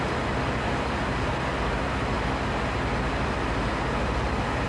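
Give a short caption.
Fire engine's diesel engine running steadily, a low even hum.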